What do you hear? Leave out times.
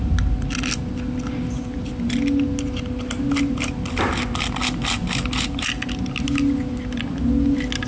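A small screwdriver working screws in a plastic Yamaha Ténéré 700 fuel cap, with small metal screws clicking against each other, in several spells of rapid light clicks.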